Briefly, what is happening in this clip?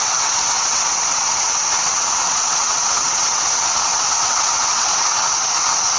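Steady rushing of a waterfall over rocks: an even hiss that holds at one level throughout.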